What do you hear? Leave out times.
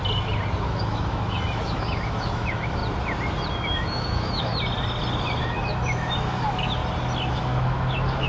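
A mockingbird singing a long run of short, high chirping phrases, over a steady low mechanical hum.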